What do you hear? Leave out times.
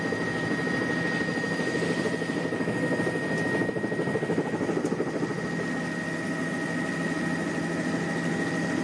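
Helicopter engine and rotor noise heard from inside the cabin.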